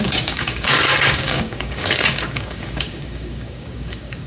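Small plastic kit tools and their packaging being handled: a few short bursts of clattering and rustling, the loudest about half a second in.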